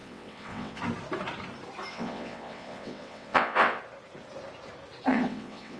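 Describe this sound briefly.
A spatula scraping and knocking against a nonstick wok as pieces of tofu and tempeh are turned in simmering bacem liquid.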